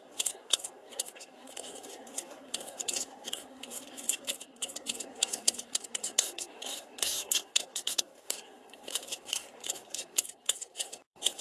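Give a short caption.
Kitchen knife chopping on a wooden cutting board.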